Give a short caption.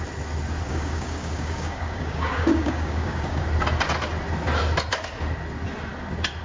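Steel parts and tools clanking and tapping on a welding bench as a freshly stick-welded steel seat bracket is handled in its jig.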